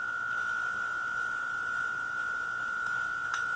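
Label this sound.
tone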